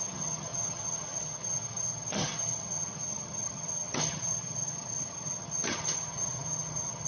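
Three sharp blows of a hand tool into the wood of the split tree trunk, spaced about two seconds apart, the first the loudest, over a steady high chirring of insects.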